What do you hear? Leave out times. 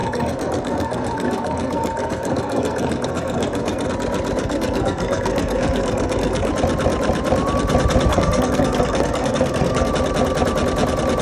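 Computerized embroidery machine stitching a design into a quilted pot holder.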